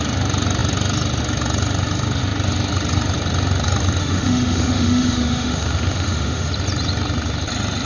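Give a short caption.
Tractor engine running steadily under load while pulling a disc harrow through a field, slowly fading as the tractor moves away.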